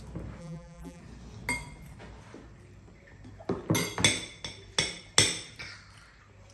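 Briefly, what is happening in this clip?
Metal spoons and forks clinking and scraping against ceramic bowls as children eat rice.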